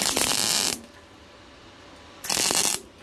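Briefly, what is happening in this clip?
MIG welder tack-welding a slit in thin sheet steel.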